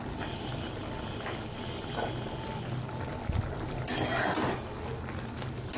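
Curry simmering in an aluminium kadai with a steady low bubbling, broken by sharp metal clatters and scrapes of a spatula and pan lid about three to four seconds in and once more near the end.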